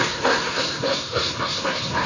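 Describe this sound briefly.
Dog panting rapidly in a quick, even rhythm.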